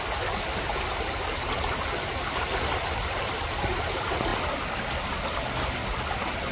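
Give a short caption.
Shallow, gravel-bedded creek running over stones: a steady rush and trickle of water.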